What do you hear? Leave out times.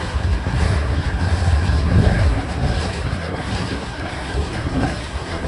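Freight train of loaded limestone covered hopper cars rolling past at close range. The steel wheels rumble and clack on the rails, and the sound swells and eases in waves as the cars go by.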